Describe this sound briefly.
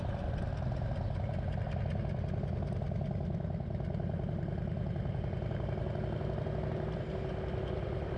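Onboard sound of a motorcycle ridden on the road: its engine running under a constant low rumble of wind and road noise. The engine note rises and falls as the bike slows and picks up speed again.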